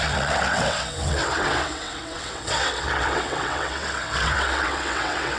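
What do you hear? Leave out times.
Align T-Rex 700 radio-controlled helicopter in flight, its rotor and drivetrain sound swelling and fading as it manoeuvres.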